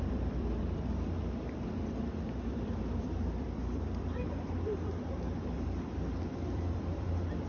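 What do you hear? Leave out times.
Steady outdoor background noise with a low rumble, picked up by a handheld phone microphone during a walk.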